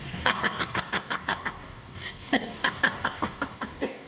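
Elderly woman laughing in two runs of quick, breathy chuckles, the second starting about halfway through.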